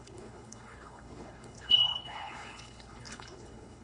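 A long utensil stirring thin tomato-and-broth stew in a large pot, the liquid sloshing, with one sharp ringing clink about two seconds in as the utensil strikes the pot.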